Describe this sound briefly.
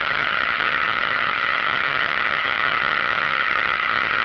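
Street stock race car's engine running hard at high revs, loud and steady, heard from on board the car.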